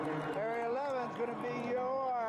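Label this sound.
buzzer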